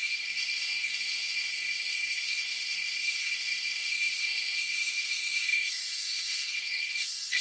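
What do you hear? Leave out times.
A metal lathe turning a Ford flathead flywheel under a cutting tool, played back sped up so that the cutting and machine noise come out as a steady, high-pitched hiss with whistling tones.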